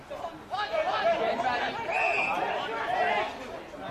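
Indistinct chatter and calls from several voices, with no clear words.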